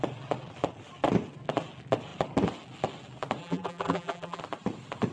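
Aerial fireworks display: a loud burst right at the start, then a rapid, irregular run of bangs and crackles, several a second.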